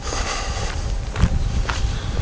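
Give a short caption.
Footsteps on a path, faint and irregular, over a low steady rumble.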